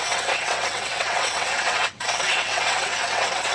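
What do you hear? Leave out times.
Rhinowares hand coffee grinder cranked at a steady, even speed, its ceramic burrs crunching coffee beans at the finest grind setting. A continuous gritty crunch with a few brief breaks in the turning.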